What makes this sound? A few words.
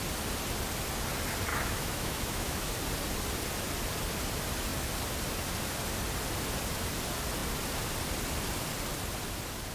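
recorder hiss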